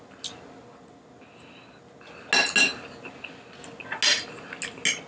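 A metal fork clinking against a plate and bowl in a few sharp, separate clinks: two close together about two and a half seconds in, the loudest a little after four seconds, then several quick lighter ones near the end.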